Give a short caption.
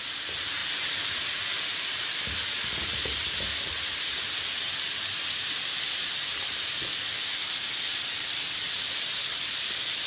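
Battered mushrooms deep-frying in a pan of hot oil: a steady, even sizzle of bubbling oil.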